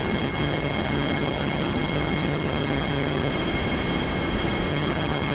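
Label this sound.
machinery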